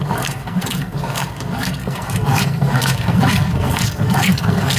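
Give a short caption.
Whirlpool WLA8444 belt-drive top-load washer filling, with water pouring into the tub.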